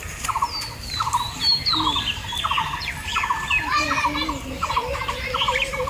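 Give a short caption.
Birds calling.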